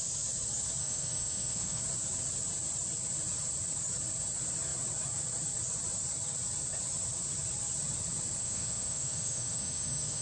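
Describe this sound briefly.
Steady, high-pitched drone of an insect chorus.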